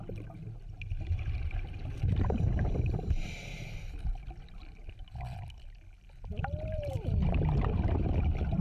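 Scuba diver breathing through a regulator, recorded underwater: loud bubbling rumbles of exhaled air, with a brief hissing inhale about three seconds in and a long bubbling exhale near the end.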